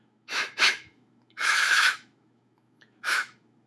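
Sharp breathy puffs of air blown through the bore of a freshly drilled carrot, four in all: two quick ones, a longer one of about half a second, then one more. They are blown to clear loose bits of carrot out of the bore.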